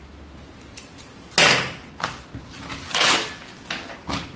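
Handling noise on a tabletop: a handful of short knocks and rustles as thread snips are set down and a paper template sheet is slid aside, the loudest about one and a half seconds in.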